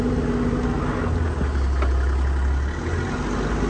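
Toyota Land Cruiser's engine running, heard from inside the cabin: a deep steady drone, with a few knocks near the end.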